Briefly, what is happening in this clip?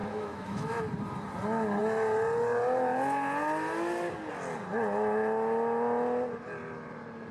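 Porsche 911 (996) flat-six accelerating hard out of a corner, revs climbing.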